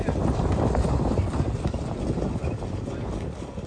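Hoofbeats of two harness horses pulling sulkies on a sand track, a quick clatter that grows fainter through the second half.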